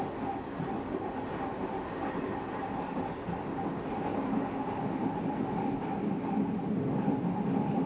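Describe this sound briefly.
Diesel engine of CP 1557, an MLW-built locomotive with an Alco engine, running steadily as it hauls the train, heard from right behind the locomotive over wheels running on rail.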